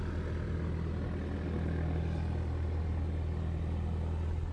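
An engine idling steadily, a low even drone that cuts off abruptly near the end.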